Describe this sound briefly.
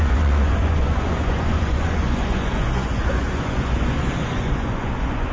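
City street traffic at an intersection: cars driving through.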